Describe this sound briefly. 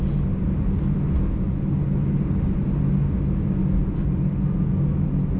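Airbus A320 cabin noise while taxiing after landing, with the jet engines at idle: a steady low drone.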